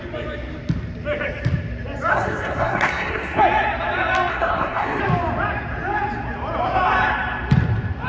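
Players' shouts echoing in a large indoor turf hall, with a soccer ball kicked sharply about three seconds in and several duller thumps of ball or feet on the turf.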